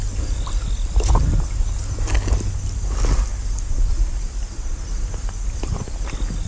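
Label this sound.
water splashing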